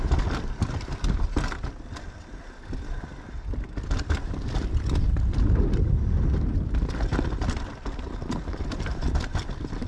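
Mountain bike descending a rooty, rocky trail: tyres rumbling over dirt, rocks and roots with a run of rattles and knocks from the bike. Around the middle there is a louder, steadier rumble as the tyres roll across a wooden boardwalk.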